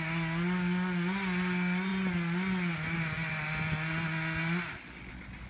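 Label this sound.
chainsaw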